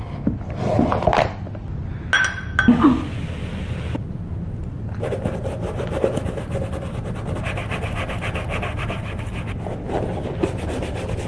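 An old toothbrush scrubbing a white sneaker in quick circular strokes: a rapid, steady rasp of bristles that starts about five seconds in. Before it come a few short handling knocks and a sharp click.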